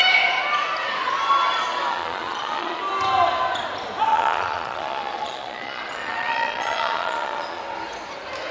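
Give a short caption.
Indoor basketball game: many indistinct voices from the crowd and players echoing in a gym, with a basketball dribbling on the hardwood court now and then.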